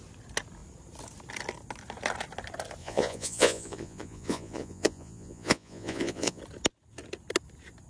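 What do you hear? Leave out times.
A plastic tackle box and fishing lures being handled: scattered sharp clicks, rattles and clatters of plastic and metal come in clusters, with rustling in between.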